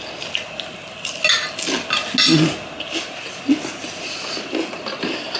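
Metal spoon and fork clinking and scraping on a ceramic dinner plate, a few separate clicks with the loudest clink a little under two and a half seconds in, followed by softer knocks of dishes being handled.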